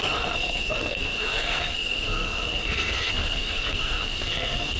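Steady high-pitched chorus of night insects, one even tone with a fainter one above it, under a few faint soft rustles.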